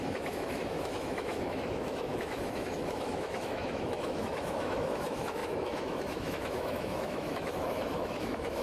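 Intercity passenger train coaches rolling past close by: a steady rumble of steel wheels on the rails with fine rapid clicking of the wheels.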